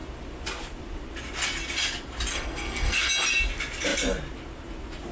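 Loose small metal hardware being rummaged through by hand, clinking and rattling in a series of clatters from about one and a half seconds in until past four seconds, loudest just after three seconds.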